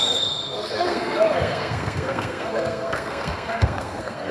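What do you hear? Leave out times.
A basketball bouncing on a hardwood gym floor, with players' and spectators' voices in a large gym hall.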